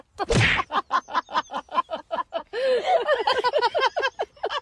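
A rapid string of short, squeaky vocal sounds, about five a second, after a louder burst about half a second in.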